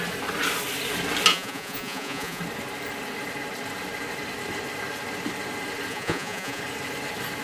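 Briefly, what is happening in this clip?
Mutton pieces browning and sizzling in a large aluminium pot, stirred with a wooden spoon.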